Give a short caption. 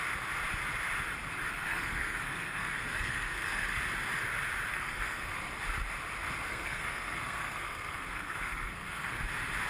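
Skis carving down hard, frozen corduroy.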